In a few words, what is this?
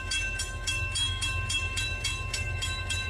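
crossing bell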